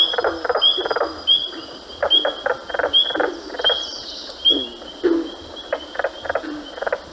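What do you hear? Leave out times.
A played-back nature soundscape. It opens with a loud, low noise.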